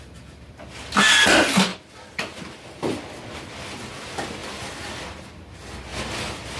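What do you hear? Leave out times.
Cordless brad nailer firing brads into old wooden trailer deck boards.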